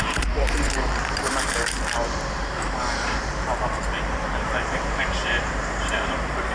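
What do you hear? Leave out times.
Handling noise on a camera microphone.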